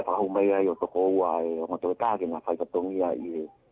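Speech only: a narrator reading a news report in Tongan, talking steadily without a pause.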